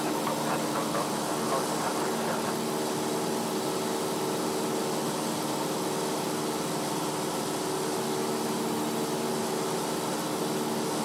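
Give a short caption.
Cessna light aircraft's engine and propeller running steadily in flight, one even pitched drone with no change in power.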